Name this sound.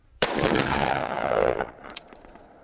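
revolver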